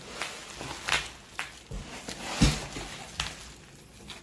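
Bubble wrap rustling and crinkling as it is handled, with scattered sharp crackles and a dull knock about two and a half seconds in.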